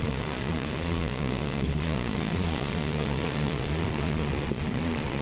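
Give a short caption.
Wind buffeting the microphone over the steady rumble of a DEMU (diesel-electric multiple unit) train running along the track, heard from its open door.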